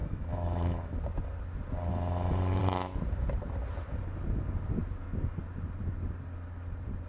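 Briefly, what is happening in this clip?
Modified Mini Cooper R56 John Cooper Works turbocharged four-cylinder with an Akrapovic downpipe, heard from inside the cabin while driving.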